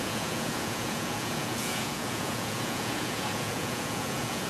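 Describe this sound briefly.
Steady loud rushing noise of fans or air-handling machinery in an industrial shop.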